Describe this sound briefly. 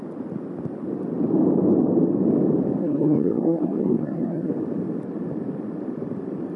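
Thunderstorm on an outdoor microphone.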